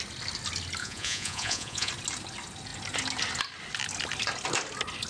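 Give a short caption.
Water running from a tap and splashing over hands as they clean giant African snail meat.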